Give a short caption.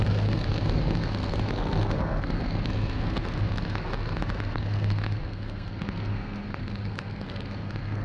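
Snowmobile engine running and revving.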